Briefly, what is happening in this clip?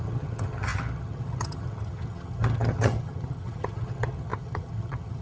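Plastic tarp rustling, with scattered light clicks and taps as it is handled and fastened, over a low steady hum.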